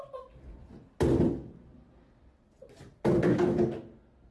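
Puppy's paws banging against the side of a bathtub: two loud thumps about a second and a half apart, then a shorter one near the end.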